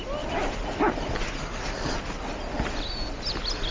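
A small bird's rapid, high chirping starts about three seconds in, over faint outdoor ambience and a few light knocks like footsteps.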